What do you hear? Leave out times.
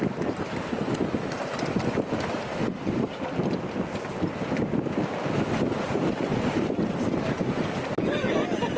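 Wind buffeting the microphone in a steady, gusty rush.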